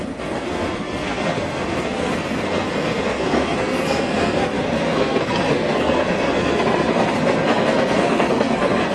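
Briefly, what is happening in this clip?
Freight train cars (autoracks, boxcars and covered hoppers) rolling past at speed: steady wheel-on-rail noise from the passing cars.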